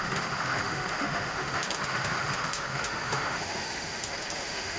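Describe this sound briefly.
Clay pot boiling over on a wood fire.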